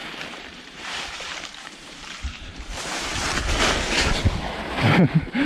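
Footsteps crunching and rustling through dry leaf litter, an uneven scuffing that grows louder after the first couple of seconds.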